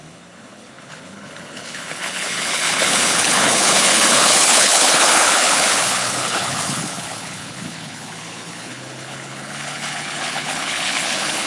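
Off-road 4x4 driving through mud and muddy water: a rush of splashing and tyre noise swells to a peak about four and a half seconds in and fades, then the engine runs steadily under load through the last few seconds, loudest near the end.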